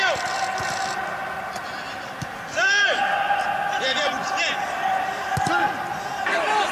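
A football being kicked on the pitch of an empty stadium: a few sharp thuds about three seconds apart, with brief voices between them over a faint steady hum.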